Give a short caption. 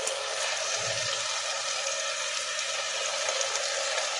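Onions and tomatoes sizzling faintly and steadily in oil and ghee in an open pressure cooker as they sauté.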